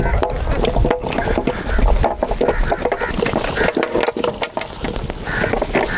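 Raw mutton pieces being tipped from a steel bowl into a large metal pan: an irregular run of wet slaps and knocks against the metal.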